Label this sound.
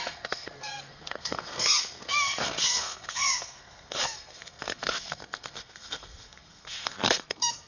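squeak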